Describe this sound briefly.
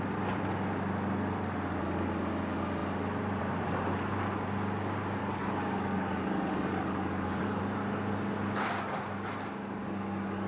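Diesel engine of a tracked demolition excavator running steadily.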